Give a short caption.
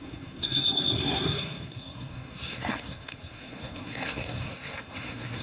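A fish thrashing at the surface of a lake, making faint, irregular splashes.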